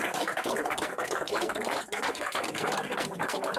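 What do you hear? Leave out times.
Crowd applauding.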